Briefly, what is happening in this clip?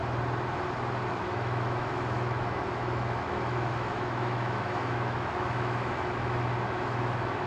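Steady, loud drone of engines running on a jet flight line.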